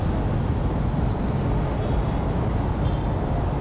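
Steady low rumble of motorcycle and other vehicle engines creeping through a traffic jam, heard from among the motorcycles, with a few faint short high beeps.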